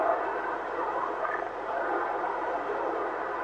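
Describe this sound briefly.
Yaesu FT-450 transceiver's speaker output on the 27 MHz CB band in upper sideband.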